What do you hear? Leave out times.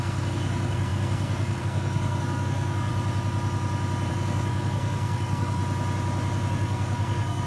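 Engine and fish-pump machinery of a salmon tender running steadily during fish pumping: a loud, even low drone with a faint steady whine on top.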